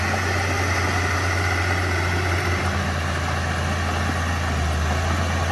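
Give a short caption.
Komatsu D31P bulldozer's diesel engine running steadily with a deep hum, its note swelling slightly now and then.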